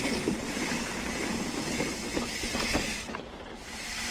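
Mountain bike rolling fast over a rough dirt trail, picked up by a camera mounted on the bike or rider: a steady rumble of tyres and air rush with frequent small rattles and clicks from the bike.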